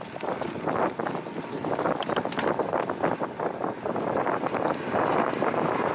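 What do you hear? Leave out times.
Wind buffeting a bicycle's handlebar-mounted camera microphone while riding, an uneven rushing noise with short gusts.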